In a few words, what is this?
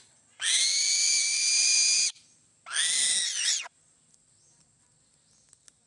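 eagle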